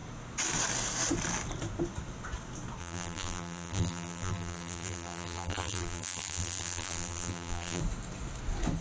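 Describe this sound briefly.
A spoon scooping crushed graham crackers and spreading them over soft jelly in a steel baking pan: scattered clicks and scrapes.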